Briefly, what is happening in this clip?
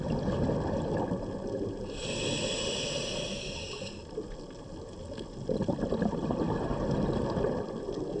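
Scuba diver breathing through a regulator underwater: hissing inhalations alternate with a rumble of exhaled bubbles, in a slow breathing cycle.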